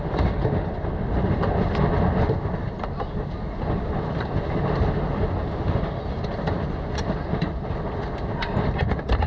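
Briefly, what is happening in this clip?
Sailboat winch being cranked with a winch handle while reefing the mainsail, its pawls clicking in a run of sharp ticks. Steady wind and sea noise from strengthening wind and waves runs underneath.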